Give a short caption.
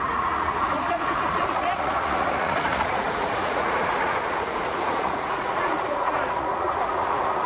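CrossCountry Class 170 Turbostar diesel multiple unit passing close on the near line, a steady rumble of wheels on rails and underfloor diesel engines.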